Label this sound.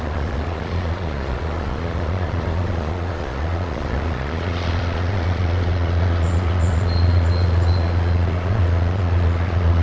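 diesel locomotive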